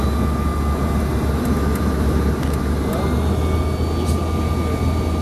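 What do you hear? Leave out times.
Cabin noise of a CRJ-700 regional jet on approach: a steady loud low rumble with a constant whine from its rear-mounted General Electric CF34 turbofans.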